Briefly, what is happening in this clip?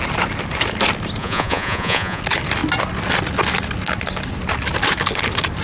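Leafy vegetables washed by hand in a steel basin of water: splashing, wet leaves rustling and small knocks against the basin.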